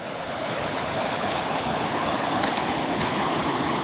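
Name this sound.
water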